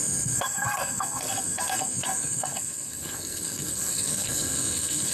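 A metal utensil tapping and scraping in a wok with a little oil in it, a quick run of sharp ringing clicks in the first three seconds. Under it runs a steady high drone of insects.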